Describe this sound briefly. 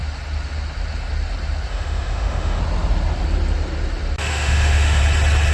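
Wind buffeting the microphone in a blizzard.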